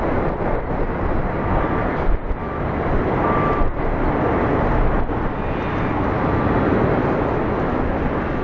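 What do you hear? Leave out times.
Airbus A380's four Engine Alliance GP7200 turbofans, a loud steady rumble as the jet passes low on final approach at landing power.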